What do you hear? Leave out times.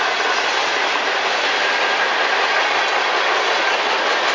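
Freight train of high-sided coke hopper cars rolling past: a steady, unbroken noise of steel wheels running on the rails.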